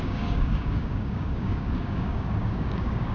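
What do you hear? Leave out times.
City street traffic.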